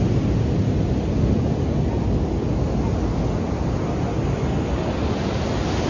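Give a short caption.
Sea surf breaking and washing up the sand, with wind buffeting the microphone in low gusts.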